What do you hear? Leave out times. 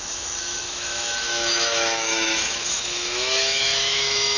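Radio-controlled model Batplane's motor and propeller buzzing in flight.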